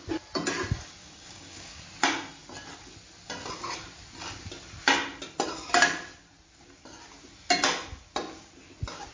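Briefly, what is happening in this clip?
A metal spatula scraping and stirring soya chunks through a thick masala in a metal kadai over a low sizzle.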